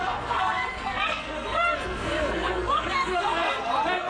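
A crowd of people outdoors, several voices shouting and talking over one another with no single voice standing out.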